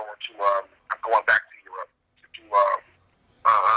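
Speech only: a man talking over a telephone line in short phrases.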